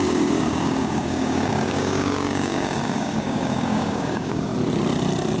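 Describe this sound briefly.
Several racing go-kart engines buzzing as the karts lap the track, their pitch sliding up and down as they accelerate out of corners and pass by.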